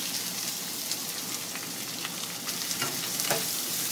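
Chopped onions frying in hot butter with cumin seeds in a nonstick pan, a steady sizzle, with light stirring from a silicone spatula.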